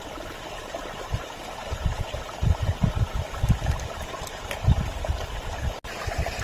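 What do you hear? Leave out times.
Running water, a steady rushing with no distinct events.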